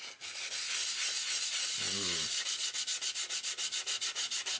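220-grit sandpaper rubbed by hand over the copper shell of an antique fire extinguisher, scouring at green verdigris. The rubbing is scratchy and settles into quick, even back-and-forth strokes in the second half.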